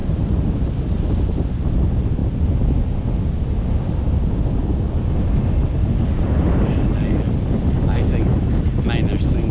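Wind buffeting the microphone of a camera mounted on a parasail bar high in the air: a steady, low rumble that does not let up.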